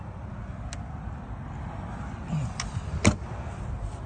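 Motorhome generator compartment door being shut: a light click about a second in, then a sharp latching knock as the door closes about three seconds in.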